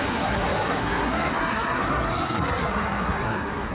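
Steady road traffic noise from cars running along a wide city avenue.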